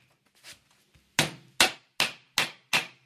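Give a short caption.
Hammer driving small nails through a wooden strip into a radio's front fascia.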